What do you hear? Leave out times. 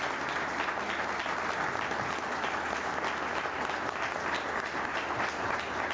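Audience applauding: many hands clapping in a dense, steady patter with no lulls.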